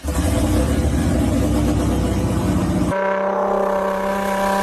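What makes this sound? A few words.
car engine imitation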